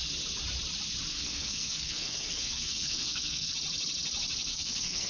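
Steady high-pitched outdoor hiss with no clear single event, growing slightly louder in the second half.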